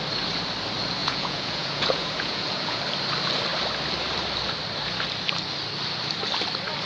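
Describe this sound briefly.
Steady hiss of moving floodwater across a flooded street, with scattered faint ticks.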